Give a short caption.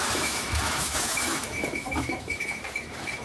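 Sheep feed poured from a plastic bucket into a metal feeder.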